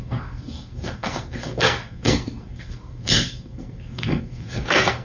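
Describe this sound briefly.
Tarot cards being handled: shuffled by hand and laid down on the table, giving a run of irregular soft clicks and taps, with a few sharper snaps of cards along the way.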